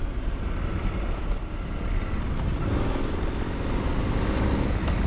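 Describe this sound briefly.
Wind rushing over the microphone of a moving motorcycle, with the bike's engine running steadily underneath.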